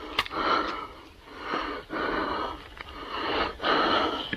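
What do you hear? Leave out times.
A man breathing close to the microphone.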